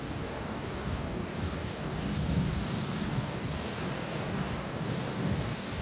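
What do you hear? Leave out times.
Heavy rain pouring steadily. Low rumbles swell and fade several times.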